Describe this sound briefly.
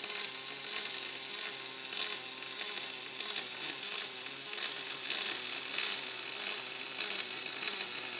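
Kemppi FastMig X Black double pulse MIG welding arc running continuously on aluminium: a steady hissing buzz with a regular low pulsing under it.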